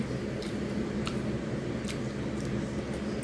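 Close-up chewing with wet mouth clicks and smacks, short and sharp and about once a second, over a steady low hum.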